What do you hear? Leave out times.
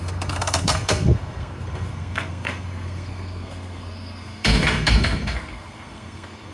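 A glass storefront door is opened.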